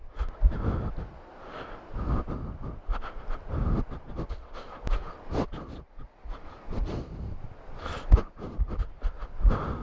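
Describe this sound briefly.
Footsteps on a dirt and rock trail, heard close up, with clothing and gear rustling and knocking against the camera.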